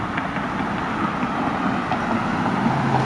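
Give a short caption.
Outdoor background noise.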